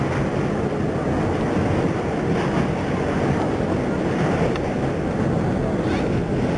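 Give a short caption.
New York City Subway N train running, a loud steady rumble of wheels on rails heard from inside the car.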